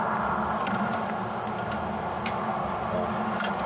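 A machine running steadily: a low, even hum under a hiss, with a few faint clicks.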